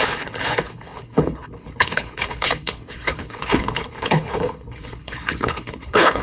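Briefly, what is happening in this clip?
Paper box and clear plastic clamshell packaging handled and opened.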